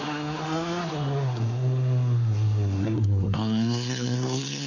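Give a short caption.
Opel Corsa rally car's engine revving hard and shifting up and down as it drives past on a gravel stage, heard over several cut-together passes.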